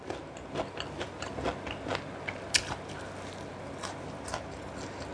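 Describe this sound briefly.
Close-miked chewing of sauce-coated fried chicken: steady wet mouth sounds with many small crunches and clicks.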